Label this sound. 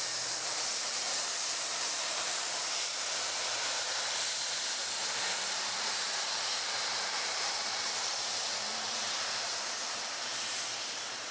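jet engine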